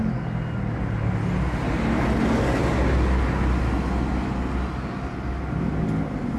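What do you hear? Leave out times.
Road traffic: a car driving past.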